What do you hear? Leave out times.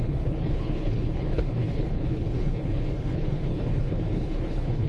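Steady cabin noise of a Boeing 777-300ER in flight: airflow and its GE90 engines, heavy in the low end.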